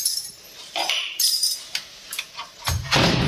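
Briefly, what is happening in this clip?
Clothes being handled at a top-loading washing machine: fabric rustling with scattered knocks and clinks.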